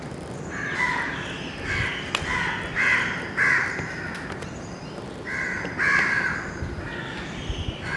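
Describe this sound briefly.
Crows cawing in repeated bouts of several harsh calls each.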